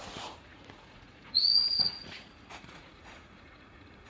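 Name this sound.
whistle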